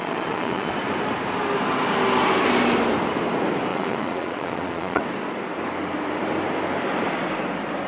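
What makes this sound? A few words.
traffic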